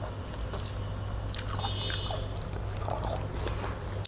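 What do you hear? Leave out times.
Close-miked eating by hand: wet chewing and biting, with crunches and many small clicks of fingers and food against steel plates, over a steady low hum.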